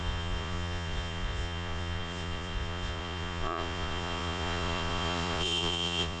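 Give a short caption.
Street traffic: a steady low rumble of cars.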